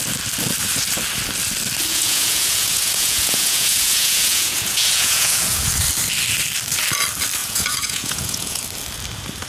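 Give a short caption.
Steak sizzling on a flat rock heated by a campfire: a steady hiss of searing meat with a few small pops.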